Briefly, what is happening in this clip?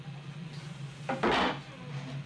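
Objects being handled and set down.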